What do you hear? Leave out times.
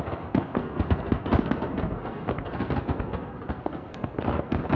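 Fireworks display.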